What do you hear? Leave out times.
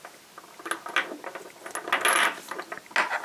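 Antique Mühlenfeld iron leg shackle being unlocked and opened.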